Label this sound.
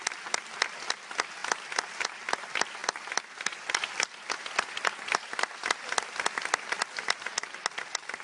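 audience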